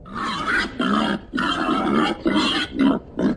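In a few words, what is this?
babirusa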